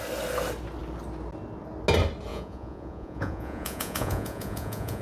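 Metal cookware clattering in a kitchen: one loud clank of a pan or lid about two seconds in, then a quick run of sharp metallic clicks near the end.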